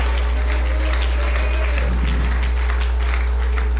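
Steady low electrical hum on the recording, with faint voices and scattered claps from the congregation behind it.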